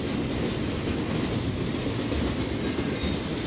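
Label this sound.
freight train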